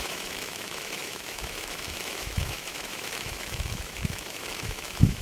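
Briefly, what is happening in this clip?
Steady rain hiss, with short low thuds at irregular intervals.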